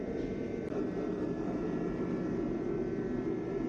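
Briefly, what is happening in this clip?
Oil-fired forced-air space heater running: the steady roar of its burner and fan, with a thin steady whine above it.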